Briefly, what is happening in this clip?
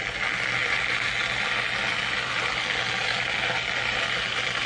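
Aerosol whipped-cream can spraying cream onto two drinks.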